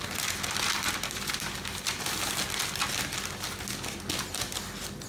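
A sheet of parchment paper crinkling and rustling under the hands as it is folded in half and pressed into a crease, with irregular crackles throughout.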